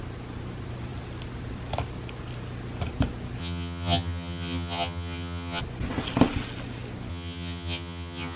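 Fingers poking, squishing and folding fluffy pink cloud slime, giving short irregular squishy clicks and pops that start about one and a half seconds in, over a faint steady hum.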